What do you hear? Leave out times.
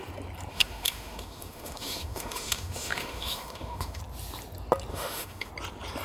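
Close-up eating sounds of several people eating chewy baby octopus and chicken in a spicy sauce: wet chewing and slurping, with many short sharp clicks scattered throughout.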